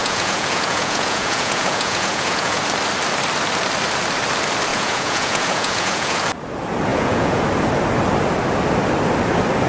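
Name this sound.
rain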